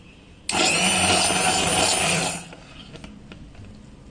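Hand-held immersion blender whirring as it purées cooked tomatoes in a pressure-cooker pot. It starts under a second in, runs with a high whine for about two seconds, then stops.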